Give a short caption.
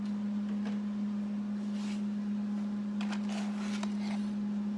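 Steady low electrical hum of a stick welder switched on and idling.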